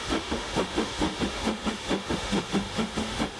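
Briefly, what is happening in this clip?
BR Standard Class 5 4-6-0 No. 73129, with Caprotti valve gear, approaching under steam with a loud, crisp exhaust bark in rapid, even beats.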